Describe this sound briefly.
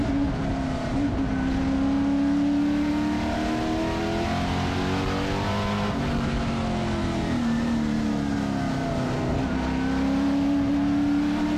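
Race car engine heard from inside the cockpit at full racing pace.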